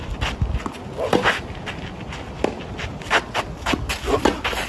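Tennis racket striking the ball twice, about three seconds apart, the second hit the loudest, with footsteps and shoes scuffing on a clay court and a few lighter knocks in between.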